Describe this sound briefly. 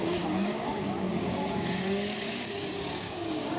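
Two drift cars in a tandem run.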